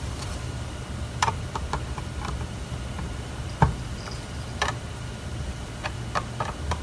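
Scattered light clicks and taps of a clear acrylic case and its small screws being handled and driven in with a screwdriver, with one sharper knock about three and a half seconds in.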